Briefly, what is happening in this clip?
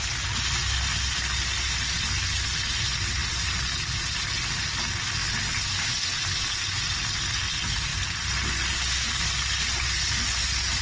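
Diced pork and garlic frying in hot oil in a stainless steel pan: a steady sizzle, with a few light scrapes and taps of the spatula as it is stirred. The pork is browning.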